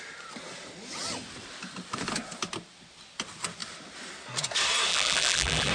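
Seat belt and small clicks and knocks in the cab, then near the end a truck engine is cranked and catches, settling into a steady idle.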